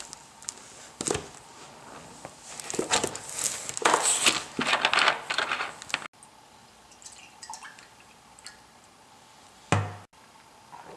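Soft drink poured from a plastic bottle into a glass, splashing and fizzing for a few seconds. Near the end a single thump, the bottle set down.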